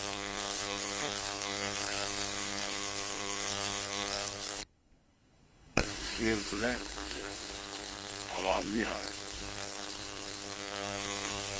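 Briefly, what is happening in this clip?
Steady electrical mains hum with hiss in the microphone audio.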